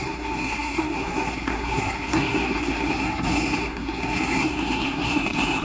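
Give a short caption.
Cuisinart SS-15 single-serve brewer brewing into a mug: its pump runs steadily as hot coffee pours into the cup.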